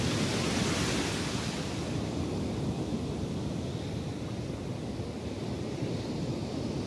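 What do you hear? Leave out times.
Ocean surf: a continuous rush of waves washing onto the shore, swelling and easing as several waves break.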